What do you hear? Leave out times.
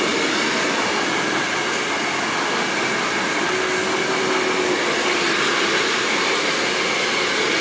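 Hand-held hair dryer blowing steadily on high, a continuous loud rushing hum, while wet hair is dried.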